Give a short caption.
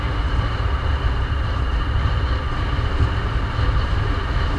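Steady wind rumble and road noise from a vehicle moving along a paved road, picked up by an action camera riding on it, with a faint steady whine on top.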